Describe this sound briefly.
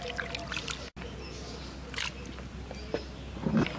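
Hands washing raw chicken pieces in a pot of water: wet squelching, splashes and drips as the pieces are lifted and squeezed, with scattered small clicks.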